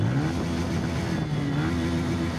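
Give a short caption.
Motorcycle engines running in a convoy. One engine's pitch rises and falls several times in the first part, revving up and easing off.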